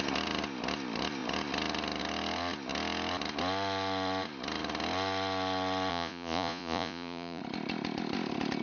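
Husqvarna two-stroke chainsaw running with its bar left loose, revved up and down and twice held at a steady pitch, then dropping off and cutting out near the end. The chain is binding on burred drive links that won't seat in the bar groove, which overworks the engine.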